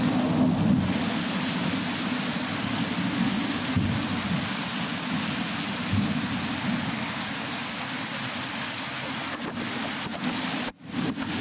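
Heavy thunderstorm rain pouring down steadily, with a low rolling rumble underneath that slowly fades. The sound drops out for a moment near the end.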